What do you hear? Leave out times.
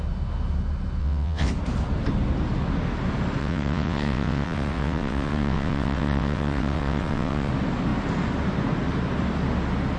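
Inside a Moscow Metro 81-775/776/777 'Moskva-2020' car: a steady low hum with a faint whine.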